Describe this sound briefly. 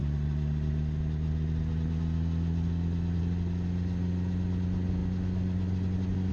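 Suzuki GSX-S1000F's inline-four engine running at low revs while the bike moves slowly.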